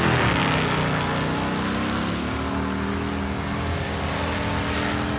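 Racing vehicle engines running hard on a sand drag strip. The pitch drops at the start, then climbs steadily for several seconds as they pull, and the sound cuts off suddenly near the end.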